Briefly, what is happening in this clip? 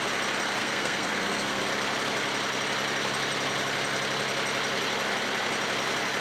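Kioti CS2220 sub-compact tractor's three-cylinder diesel engine running steadily, freshly cold-started at −22 °C.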